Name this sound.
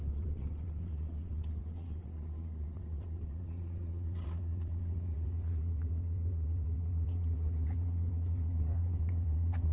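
armoured car engine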